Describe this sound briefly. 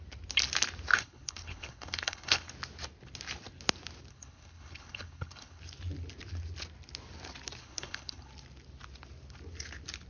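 Clear slime mixed with clay being kneaded, stretched and folded by hand, giving off irregular sticky crackles and pops.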